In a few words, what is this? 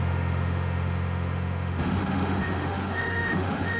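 engine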